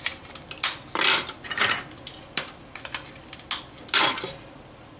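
Petit Beurre biscuits snapped by hand and dropped into the plastic bowl of a food chopper: a series of crisp cracks and light clatters at irregular intervals, loudest about a second in and just after four seconds.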